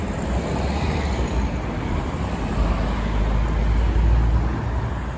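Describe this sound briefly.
Road traffic on a city street: cars and vans running past.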